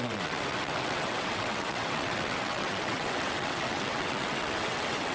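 A large waterfall about 85 m high and 15 m wide pouring onto rocks: a constant, even rush of falling water.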